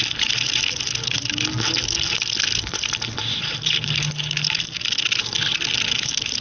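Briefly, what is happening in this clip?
Close-miked, sped-up eating sounds of chicken biryani eaten by hand: a dense, steady stream of wet crackling and clicking from fingers mixing the rice and from chewing.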